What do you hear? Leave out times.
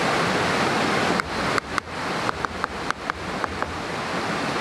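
Steady rushing of running water.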